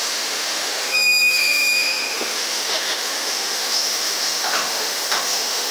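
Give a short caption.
Steady hissing machine noise with scattered metal clanks and knocks from an electro-pneumatic roller-conveyor line moving a cast-iron engine block through its lift, turntable and pusher.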